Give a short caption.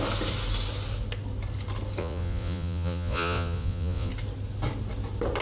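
Unboxing handling noises from a cardboard box and the wooden toy inside it.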